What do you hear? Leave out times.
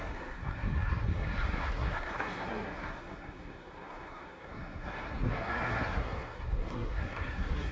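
Wind buffeting the microphone.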